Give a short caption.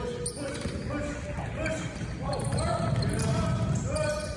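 Basketball bouncing on a hardwood gym floor during play.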